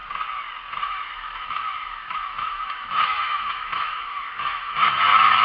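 Dirt bike engine revved up and down in repeated bursts, loudest about halfway through and near the end, its rear wheel spinning in mud as it tries to climb out of a muddy ditch.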